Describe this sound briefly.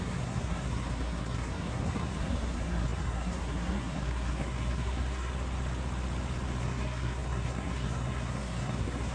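Cub light aircraft's piston engine and propeller running steadily, heard inside the cockpit with wind noise.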